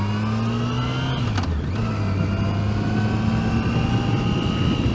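Yamaha FJR1300's inline-four engine pulling under acceleration: its pitch climbs, drops sharply with a gear change about one and a half seconds in, then climbs again and levels off near the end, over a rush of wind.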